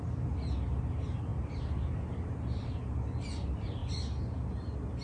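Birds chirping in short, separate calls, more often in the second half, over a steady low rumble.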